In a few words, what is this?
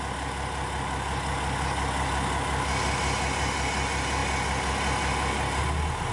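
diesel train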